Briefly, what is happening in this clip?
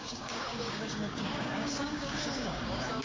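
Echoing sports-hall murmur of indistinct voices, with a few sharp clicks of table tennis balls striking bats and tables.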